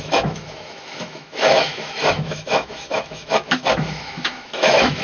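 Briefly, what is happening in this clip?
Chris Reeve Sebenza 21 knife with an S35VN steel blade shaving curls off the edge of a wooden stick: quick scraping strokes in bursts, with short pauses between them. The steady whittling wears the edge down as part of an edge-retention test.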